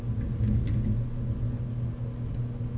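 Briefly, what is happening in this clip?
A steady low machine-like hum with a rumble underneath, and a few faint clicks as the bike stand's clamp is adjusted on the seat post.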